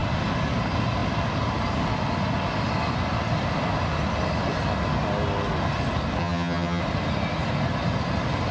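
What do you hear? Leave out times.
Trailer-on-flatcar freight train rolling steadily past on the rails, an even rumble of wheels and cars with no breaks.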